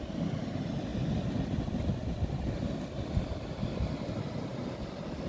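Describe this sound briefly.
Wind buffeting the microphone in uneven low gusts, over a steady rushing hiss from the nearby river.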